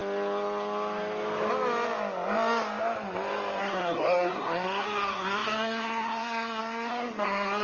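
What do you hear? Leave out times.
Rally-prepared small hatchback race cars, a Renault Clio Mk1 among them, driven flat out through hairpin bends. The engines rev hard, the pitch climbing through each gear and dropping at each shift or lift, over and over.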